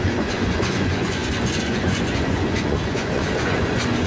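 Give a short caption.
A freight train of tank cars and covered hoppers rolling past, a steady heavy rumble with the clickety-clack of wheels over rail joints.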